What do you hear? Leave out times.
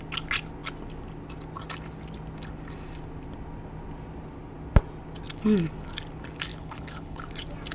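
Big League Chew bubble gum chewed close to the microphone: wet clicks and smacks throughout.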